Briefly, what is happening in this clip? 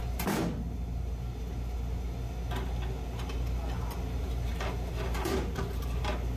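Metal parts being handled on a stainless steel work surface: short clinks and knocks as a small refrigeration fan motor, its steel mounting bracket and hand tools are moved and set down. There are about a dozen separate strikes.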